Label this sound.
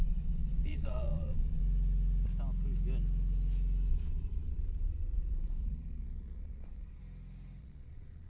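car engine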